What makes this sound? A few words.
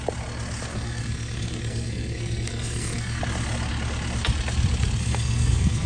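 engine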